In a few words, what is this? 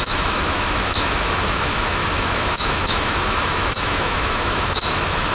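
computer mouse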